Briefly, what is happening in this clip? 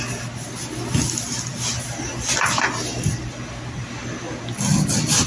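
A few light knocks and handling sounds of a tomato on a plastic cutting board.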